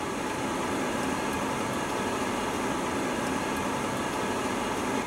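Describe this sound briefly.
Steady car-cabin noise from the engine, tyres and ventilation fan.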